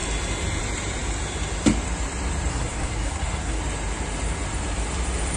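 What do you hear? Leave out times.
Steady running noise of a small clip-on aquarium cooling fan (RS Electrical RS-331) hung on the tank.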